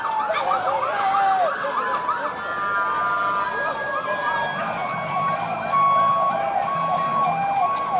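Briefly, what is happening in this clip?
Police vehicle sirens sounding over crowd and street noise.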